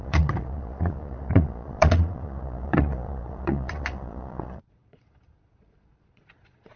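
Irregular clicks and knocks of hiking footsteps, with trekking poles striking a rocky trail, over a steady hiss. The sound cuts off abruptly about four and a half seconds in, leaving near silence with a few faint ticks.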